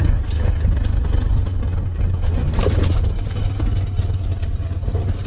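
Motorcycle engine running steadily at low speed on a broken, potholed road, with a low rumble under it. A short clatter comes about three seconds in.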